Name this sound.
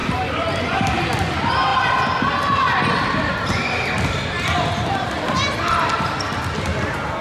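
buzzer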